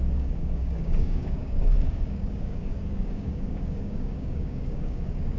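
Steady low drone of a bus engine and tyres on a wet road, heard from inside the cabin. Two short knocks come about one and one and a half seconds in.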